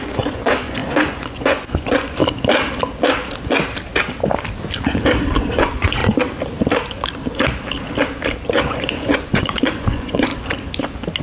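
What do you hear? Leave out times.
Close-miked chewing of enoki mushrooms in gochujang sauce.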